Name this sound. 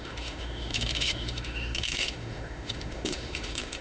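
tent fabric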